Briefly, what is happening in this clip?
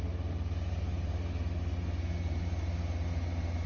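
Western Star vacuum excavation truck running at work, its Weichai diesel engine and vacuum system making a loud, steady low drone.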